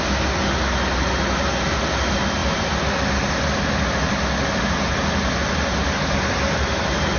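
Diesel engine of a yellow track-construction machine running steadily: an even low hum with a faint steady whine above it.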